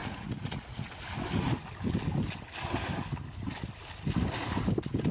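Muddy water splashing and sloshing as a plastic bucket is scooped through a shallow channel and its water thrown out, in repeated irregular splashes every second or two.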